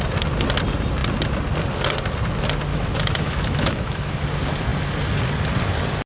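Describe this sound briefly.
Wind buffeting the microphone of a moving motorcycle, with the bike's engine and road noise underneath.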